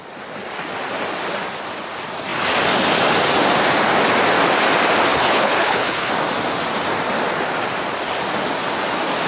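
Ocean waves: a rush of surf that swells about two and a half seconds in, peaks, and slowly ebbs away.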